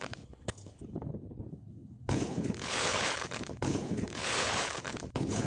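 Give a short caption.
A Comet "Thunder" firework tube going off.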